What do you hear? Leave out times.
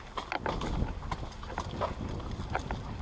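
Wind rumbling on the microphone, with irregular clicks and knocks as airsoft gear and a rifle are handled and moved.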